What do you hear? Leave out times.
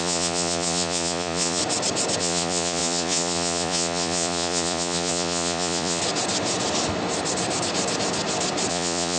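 A small steel machine part being rubbed by hand against cloth in rapid, even back-and-forth strokes, cleaning it up before reassembly.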